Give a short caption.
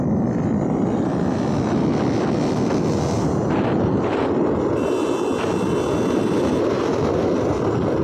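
Motorcycle riding along at speed: wind rushing over the onboard microphone over the engine's drone, steady throughout.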